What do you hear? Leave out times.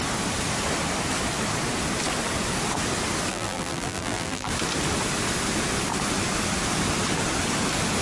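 Steady rush of a waterfall and stream cascading over rocks, with a few faint clicks scattered through it.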